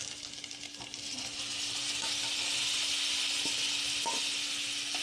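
Spiced masala and paneer cubes sizzling in hot ghee in a kadhai, a steady frying hiss that grows a little stronger after the first second or so, with a few light clicks of a utensil against the pan.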